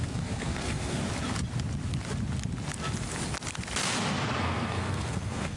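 A small-calibre mortar firing a single round amid steady, rough wind noise on the microphone.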